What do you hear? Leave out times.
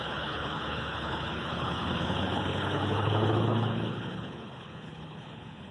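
Diesel lorry engines pulling away.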